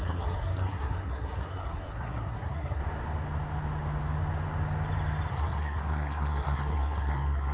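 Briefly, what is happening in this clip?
Outdoor ambience dominated by a steady low rumble, with faint short songbird chirps at intervals above it.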